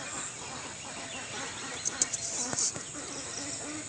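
Hands sorting wet weeds on a nylon push net, with a few light rustles and clicks, over faint background calls of birds or poultry.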